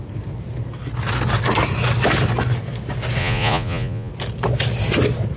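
Thick paper pages of a coloring book being handled and turned: faint, irregular rustling and brushing of paper that begins about half a second in, with a sharper flick of paper about four and a half seconds in.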